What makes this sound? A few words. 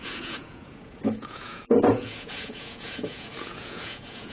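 rag rubbing wood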